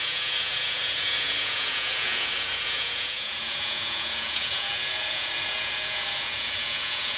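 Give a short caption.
Handheld angle grinder grinding through the weld on a steel pipe spacer to cut it off a square-tube frame. The motor's high whine drifts up and down in pitch as the disc bites, and the grinding lets up briefly a couple of times.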